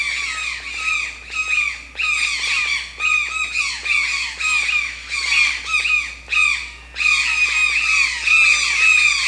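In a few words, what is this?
parakeet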